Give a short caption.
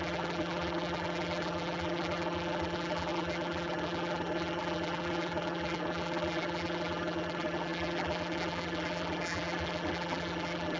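Powered sheet-metal bending brake running with a steady machine hum.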